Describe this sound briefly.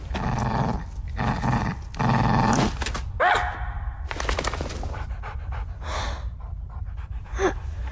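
Dogs sniffing and panting in quick breathy bursts.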